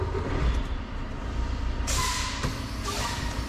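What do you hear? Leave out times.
Two sharp knocks.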